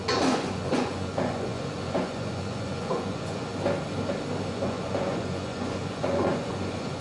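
A wooden spoon stirring thick sauce in an aluminium pot, scraping and knocking against the pot at irregular moments, over a steady low hum.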